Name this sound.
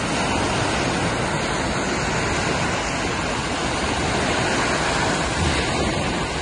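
ocean waves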